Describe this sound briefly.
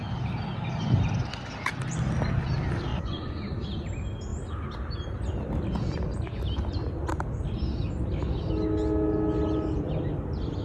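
Approaching New Jersey Transit train sounding its multi-tone air horn in the distance.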